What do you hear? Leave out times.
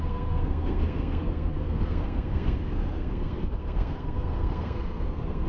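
Suzuki Bandit motorcycle riding at a steady speed: engine running under a steady rush of wind and road noise, with a faint whine held at one pitch.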